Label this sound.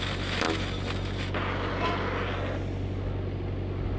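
cutting torch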